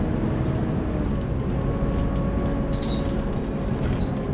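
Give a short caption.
Volvo B7TL double-decker bus on the move, heard from the upper deck: a low rumble with the steady whine of its engine cooling fan, the "screechy hoover" noise.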